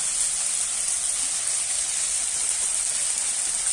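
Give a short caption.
Onion-tomato masala with spice powder sizzling in hot oil in a metal wok: a steady hiss.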